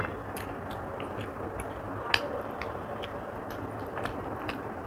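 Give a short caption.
A person eating rice and chicken curry with her hand: quiet chewing with scattered small clicks and smacks.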